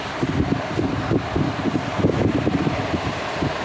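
Rustling and handling noise close to a phone's microphone, with irregular soft scuffs and knocks as the phone and bedding are moved, over a steady hiss.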